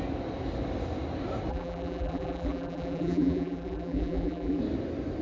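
Doha Metro train running through a tunnel, heard from inside the car as a steady low rumble, swelling slightly about three seconds in.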